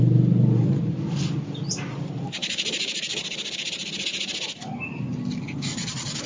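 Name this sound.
sanding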